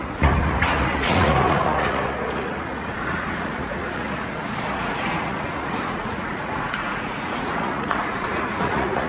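Ice hockey game at the rink: voices of spectators and players over a steady rink noise, with one sharp knock about half a second in and a few lighter clicks later in play.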